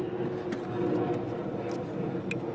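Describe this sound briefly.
A few faint plastic clicks and handling sounds as a wiring connector is pushed onto an ignition coil. Underneath is a steady background hum.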